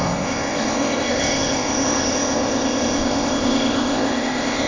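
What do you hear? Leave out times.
Heat gun switched on with a click.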